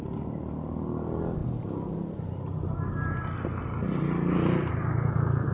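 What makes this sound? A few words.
motorcycle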